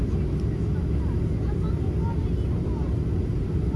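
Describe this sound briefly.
Steady cabin noise of a Boeing 787-8 Dreamliner in flight, from the airflow and its GEnx-1B engines, strongest in the low pitches and unchanging throughout.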